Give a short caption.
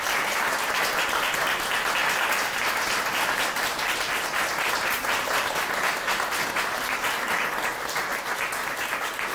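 A short hush.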